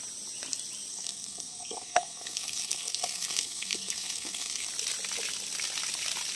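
Water pouring and splattering out of a plastic-bottle fish trap into a shallow stream as the trap is drained to check the catch, growing denser about two and a half seconds in.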